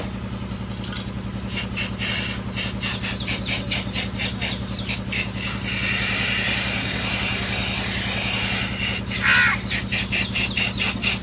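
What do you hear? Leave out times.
Aerosol spray-paint can hissing in short bursts as a tractor wheel rim is sprayed red.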